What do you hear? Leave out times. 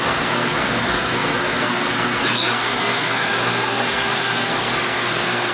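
Shop vacuum switched on and running steadily.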